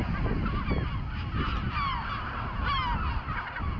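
A flock of gulls calling over and over, many short falling cries overlapping, over a steady low rumble.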